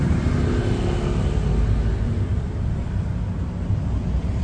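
A baht bus (songthaew) engine and road noise as heard from its open rear bench, a steady low rumble in traffic. An engine hum holds for the first couple of seconds and then fades into the rumble.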